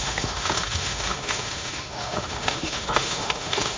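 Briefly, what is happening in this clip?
A bowlful of newly hatched ducklings peeping continuously, many short high calls overlapping.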